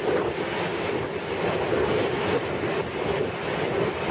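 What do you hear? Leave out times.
Long Island Rail Road Bombardier M7 electric multiple-unit trains at the platform, making a steady train noise.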